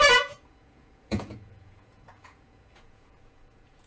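A hand-squeezed bulb horn honks once, briefly. About a second later comes a single thump, followed by a few faint clicks.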